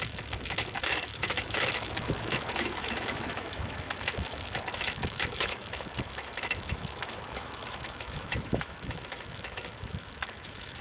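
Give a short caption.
Bicycle rattling and knocking as it rolls over a paved path, with a low rumble and many irregular sharp clicks from bumps.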